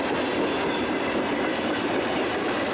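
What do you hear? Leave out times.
Freight cars of a mixed freight train (gondolas, tank cars and boxcars) rolling steadily past close by, steel wheels running on the rails with a continuous, even rolling noise.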